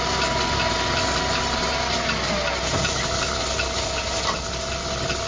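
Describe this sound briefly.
Electric wood lathe running steadily as it spins a charpai leg being coloured with lac sticks: a constant motor hum with a few light ticks.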